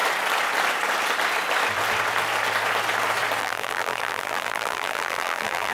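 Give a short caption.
Audience applauding.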